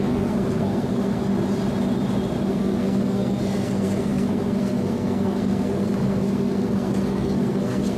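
Sydney electric suburban train moving slowly past at close range, with a steady low hum from its electrical equipment over a faint running rumble.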